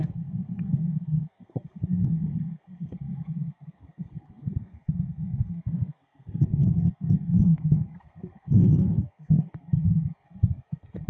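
Muffled underwater rumbling that comes and goes in irregular low surges, with a couple of short hissy bursts, as water moves over a submerged camera's microphone.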